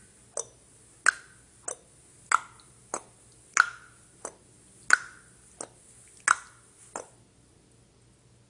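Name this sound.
clicks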